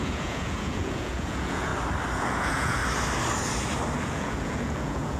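Wind buffeting the microphone over steady road traffic noise, with a broad swell of noise about one and a half to two and a half seconds in.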